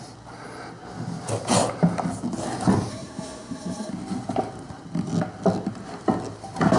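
Light, scattered knocks and scrapes of a pocket-hole jig and pine board being shifted and pressed into position, with a louder knock about six and a half seconds in.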